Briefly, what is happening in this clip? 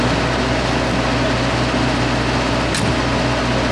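A steady low mechanical hum with indistinct voices in the background.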